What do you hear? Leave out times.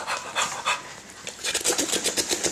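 A Boston Terrier panting right at the microphone.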